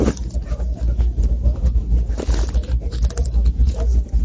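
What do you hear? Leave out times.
Clear plastic sandwich wrapper crinkling as it is handled, with a few short rustles and small clicks of eating and chewing, over a steady low hum.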